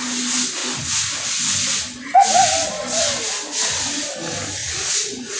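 Bristle brush scrubbing a wet, soapy concrete floor in quick repeated strokes, about two a second.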